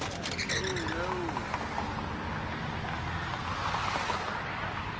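Street traffic with car and motorcycle engines running, and voices. It opens with a sharp crack and about a second of clattering, with a brighter rushing swell about three and a half seconds in.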